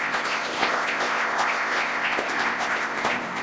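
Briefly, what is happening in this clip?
Large seated audience applauding, a dense patter of many hands clapping.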